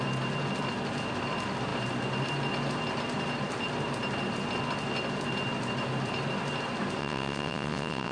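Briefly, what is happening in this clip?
Metal lathe running under power, spindle and gear train turning: a steady high whine over a low hum, with a constant light ticking.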